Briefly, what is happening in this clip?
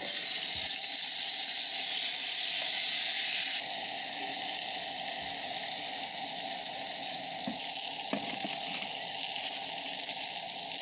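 Food sizzling in a frying pan, a steady hiss that turns louder or softer in sudden steps, with a few sharp taps.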